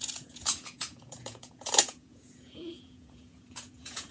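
Plastic magnetic building tiles clicking and clacking as they snap together and are set down, a scattered run of sharp clicks with the loudest a little past one and a half seconds in.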